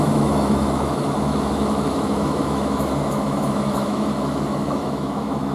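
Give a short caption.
Class 170 Turbostar diesel multiple unit running away along the line, its diesel engines giving a steady low hum that slowly fades as the train recedes into the tunnel.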